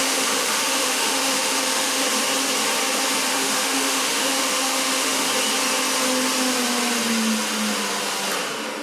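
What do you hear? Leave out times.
Countertop blender blending a fruit-and-greens smoothie.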